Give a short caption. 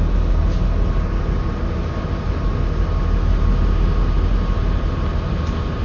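Steady low hum and rumble with faint steady higher tones and a few faint ticks.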